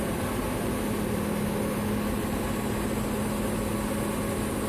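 Mobile crane's diesel engine running steadily: a loud, constant drone with a steady hum and no change in speed.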